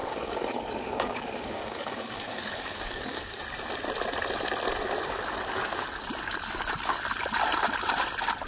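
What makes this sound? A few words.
running water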